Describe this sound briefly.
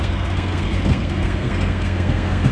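Freight train boxcars and refrigerator cars rolling past: a steady low rumble, with the wheels clacking irregularly over the rail joints.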